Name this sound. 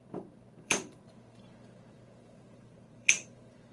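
wire cutters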